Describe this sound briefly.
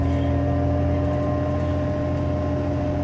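Interior sound of a 2005 New Flyer D40LF diesel transit bus under way: engine and driveline hum with a pitched whine.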